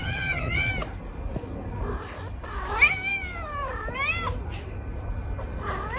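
A cat meowing four times: drawn-out meows whose pitch wavers up and down.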